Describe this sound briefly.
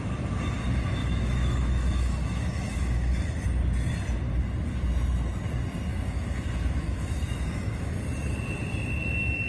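Intermodal freight cars carrying trailers and containers rolling past: a heavy rumble of wheels on rail.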